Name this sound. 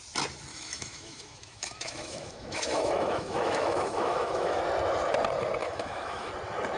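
skateboard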